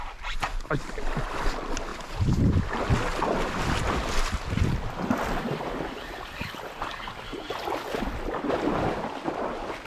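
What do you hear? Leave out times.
Shallow river water rushing and sloshing around a wading angler, with bumps of wind on the microphone.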